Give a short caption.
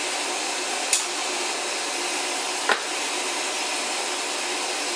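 Steady rushing hiss of a water softener in its regeneration (self-cleaning) cycle. A few sharp clicks and knocks come from screwdriver work on a horn strobe's metal mounting bracket and back box.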